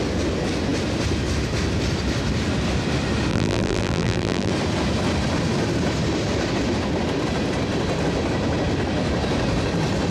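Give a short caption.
Freight cars of a CSX mixed freight train rolling past: boxcars, a bulkhead flatcar, tank cars and covered hoppers. Their steel wheels clatter and rumble steadily over the rails, with no change in pace.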